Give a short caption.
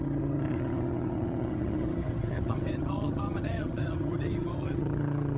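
Can-Am ATV engine running under load through mud.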